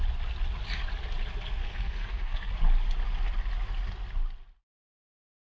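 Shallow rocky creek water running and trickling over a steady low rumble, cutting off suddenly about four and a half seconds in.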